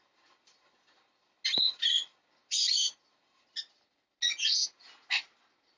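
Jenday conure giving a run of short, high, harsh chirps, about seven over a few seconds, some in quick pairs.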